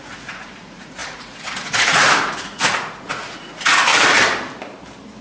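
Blood pressure cuff being wrapped and fastened around a patient's arm: two rasping bursts of fabric noise, about one and a half and three and a half seconds in, with fainter rustling between.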